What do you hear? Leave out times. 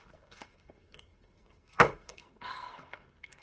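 Close-up chewing and biting of chicken nuggets: many small, irregular mouth and crunch sounds.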